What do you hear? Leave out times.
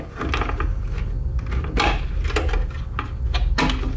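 Hands working on a garage door opener unit.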